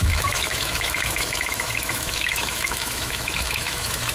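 Chopped onions, sweet peppers, tomato and scallion sizzling and crackling in hot oil in a frying pan, with one low thump just after the start.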